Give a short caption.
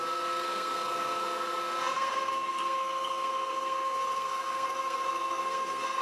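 Milling machine spindle running steadily with a drill in it, giving a machine whine with steady tones.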